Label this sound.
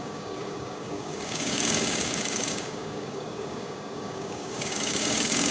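sewing machine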